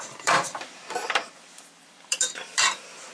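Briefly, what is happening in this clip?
Stand mixer being set up: the stainless steel bowl and wire whisk attachment are fitted into place, giving an irregular string of sharp metal clicks and clanks.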